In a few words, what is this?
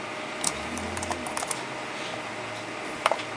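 computer mouse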